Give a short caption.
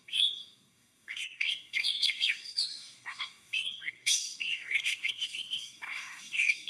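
Small pet parrots chirping and chattering.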